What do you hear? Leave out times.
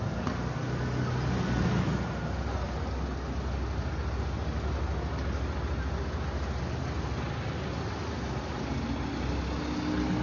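City street ambience: steady low-speed motor traffic on a narrow street, with passers-by talking in the background.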